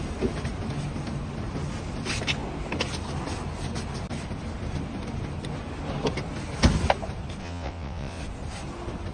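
Knocks and clicks from a car's rear seat parts and seat cover being handled and moved, over a steady low hum. The loudest knock comes about six and a half seconds in.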